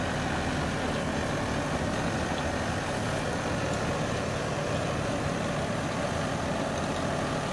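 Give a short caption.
Deutz-Fahr Agrolux 80 tractor's diesel engine running steadily under load while driving a rotavator that tills soil and mulches banana stalks, the churning of the rotavator blades mixed in with the engine.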